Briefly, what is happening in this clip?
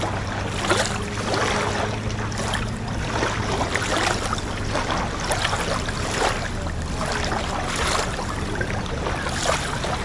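Small waves lapping and washing onto a pebbly Lake Ontario beach.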